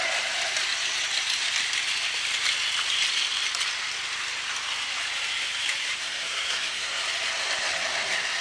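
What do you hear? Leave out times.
Plarail battery-powered toy trains, including an E5 series Shinkansen, running on blue plastic track: small electric motors whirring and plastic wheels rattling with small clicks.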